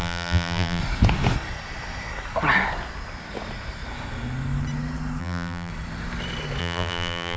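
Knocks and rubbing from the camera being handled and moved, then a low steady hum for a few seconds, with a faint high whine rising near the end.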